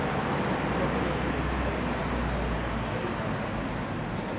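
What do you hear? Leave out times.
Town-centre street ambience: a steady wash of distant traffic and city noise.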